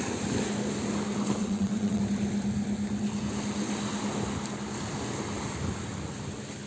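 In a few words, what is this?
speedboat engine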